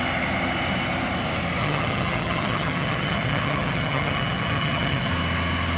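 John Deere tractor and New Holland mower-conditioner running steadily while cutting tall grass for hay: a loud, even mechanical drone that does not change.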